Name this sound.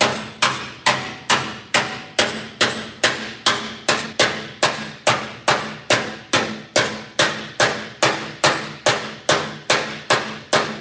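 body hammer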